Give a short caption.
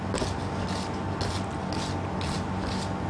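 Balloon whisk beating buttercream by hand in a stainless steel bowl.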